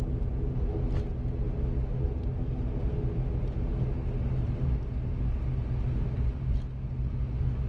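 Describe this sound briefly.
ATR72-600's Pratt & Whitney PW127M turboprop engines and six-blade propellers turning at low power during taxi, heard from inside the cabin: a steady low hum made of several held tones, with no change in power.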